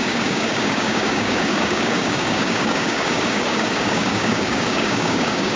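A shallow, rocky stream running over small cascades and around boulders: a steady, even rush of water.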